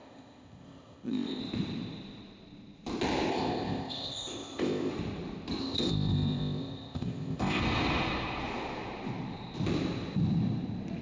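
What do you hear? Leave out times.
Squash rally.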